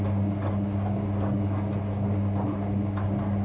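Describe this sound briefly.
Whirlpool FL 5065 front-loading washing machine in the wash phase of a 40°C programme.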